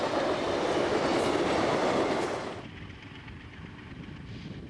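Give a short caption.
Freight train rolling past close by, its steel wheels running loudly on the rails.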